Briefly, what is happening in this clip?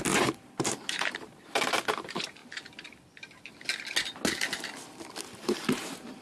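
Box cutter slitting and tearing the packing tape on a cardboard box, with irregular crackles, scrapes and knocks as the box is turned and handled.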